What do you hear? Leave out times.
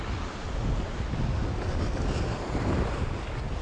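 Wind buffeting the microphone over the wash of sea waves on shore rocks, a steady loud rumble of noise.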